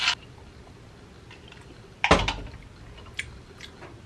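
Kitchen handling sounds while creamer is added to a cup of iced coffee: a brief scrape at the start, one sharp knock about two seconds in, like a container set down on the counter, then a couple of light clicks.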